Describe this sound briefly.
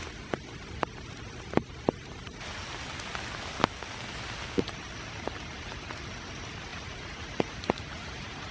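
Rain falling in woodland: a steady hiss with irregular sharp taps of drops landing on leaves.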